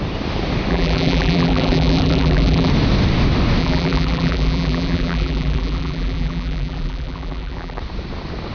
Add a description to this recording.
Sound of the waves, Binaural recordings, Sony PCM D100+ Soundman OKM II